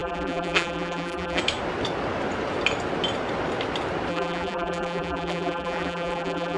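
Light metallic clinks of a small engine's timing chain and a steel pick knocking against the cylinder studs as the chain is fed up through the cylinder: a handful of sharp, irregular clicks over a steady hiss.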